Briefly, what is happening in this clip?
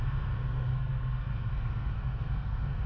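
Steady low rumble of a car driving, road and engine noise.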